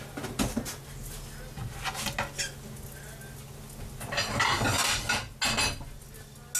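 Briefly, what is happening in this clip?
Dishes and cutlery clinking and clattering.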